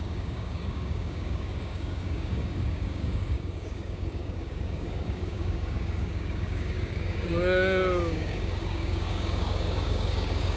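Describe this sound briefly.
Steady low outdoor rumble of vehicle noise.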